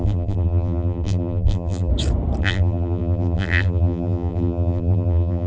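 Steady low road and engine rumble inside a moving car's cabin at highway speed, with a few short hissing sounds over it.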